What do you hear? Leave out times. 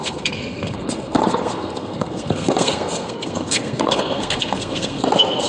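Tennis rally on a hard court.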